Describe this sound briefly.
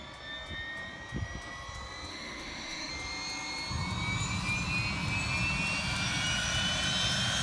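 Cessna Citation 501 turbofan jet engine starting up.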